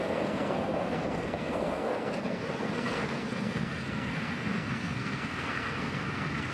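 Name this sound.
train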